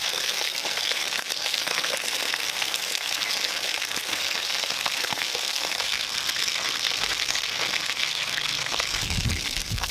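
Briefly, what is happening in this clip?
Whole quail frying in hot oil in a wok.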